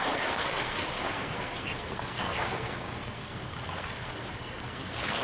六塊厝漁港, Tamsui Dist., New Taipei City - Small fishing pier
Sound of the waves, Small fishing pier
Zoom H2n MS+XY
New Taipei City, Tamsui District, 16 April 2016